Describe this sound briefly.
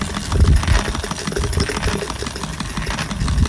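Wilesco live-steam model traction engine running under steam: a rapid, even chuffing and light mechanical clatter over a steady hiss, with a few dull knocks.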